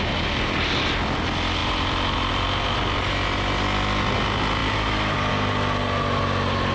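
Loncin LX300 enduro motorcycle's 292 cc single-cylinder engine running under way, its note climbing gently and easing back off near the end.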